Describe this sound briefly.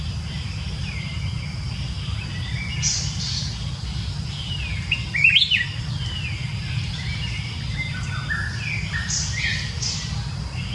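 Birds chirping in short scattered calls.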